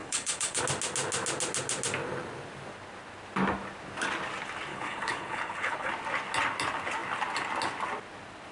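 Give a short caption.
A wire whisk stirs thick chocolate pastry cream in a stainless steel saucepan, in runs of dense clicking and scraping against the metal pan.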